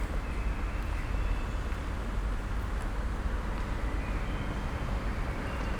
Sonnenallee, Neukölln, Berlin - abandoned factory
walk and ambience in an abandoned factory. this building is relatively new, according to a worker i've spoken too, but is in the process of beeing dismantled for the A100 motorway.
(Sony PCM D50, DPA4060)